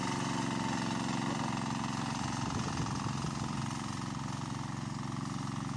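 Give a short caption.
The 12 HP diesel engine of a turtle-type hand tractor running steadily as it drags its cage-wheel puddler through deep rice-paddy mud.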